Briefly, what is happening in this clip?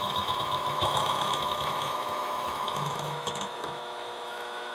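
Electric hand mixer running steadily, its beaters whipping butter in a bowl with a light clatter.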